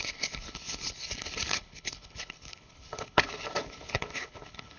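Pokémon trading cards handled by hand, with soft rustling and sliding and scattered light ticks of card edges. The noise is busiest at the start, and there is one sharper tick about three and a half seconds in.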